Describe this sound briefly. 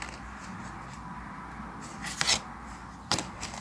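Paper pages of a spiral-bound sketchbook being turned by hand: irregular sharp rustles and flaps as each page is lifted and let fall.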